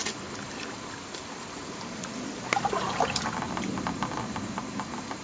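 Shallow creek water sloshing and splashing lightly as a person wades and reaches into it by hand, with a few small clicks and knocks of stones and debris about two and a half seconds in.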